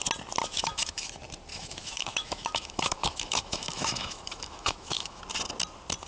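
Irregular sharp clicks and taps, sometimes several in quick succession, from fingers handling and knocking against the recording camera close to its microphone.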